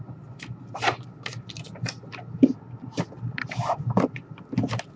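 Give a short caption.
A cardboard box and its plastic packaging being handled and closed.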